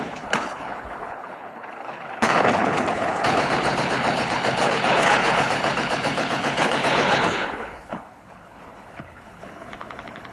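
Gunfire: a couple of single shots, then a long continuous machine-gun burst of about five seconds that stops about seven and a half seconds in. It is followed by a fainter, shorter rattle of fire.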